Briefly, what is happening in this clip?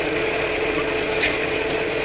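Aquarium equipment running: a steady hum with water bubbling and splashing from a stream of air bubbles along the top of the tank.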